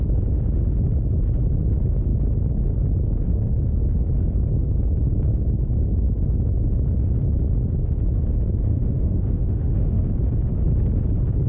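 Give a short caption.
Steady low rumble of wind buffeting the camera microphone on a Harley-Davidson Road Glide riding at road speed, mixed with the motorcycle running.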